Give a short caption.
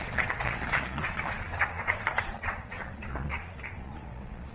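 An audience applauding.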